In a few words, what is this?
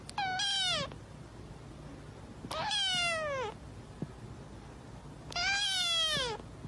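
cat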